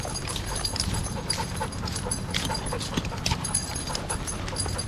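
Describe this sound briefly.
Cane Corso panting, with scattered short clicks throughout.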